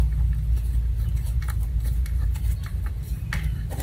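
A few faint clicks and light scrapes from a small Allen key turning a bolt into a nut through an acrylic panel, over a low steady hum.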